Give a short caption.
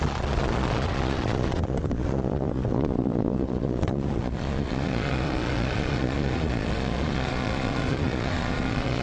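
Honda CRF450RL's single-cylinder four-stroke engine running hard at speed, buried in heavy wind noise on the microphone.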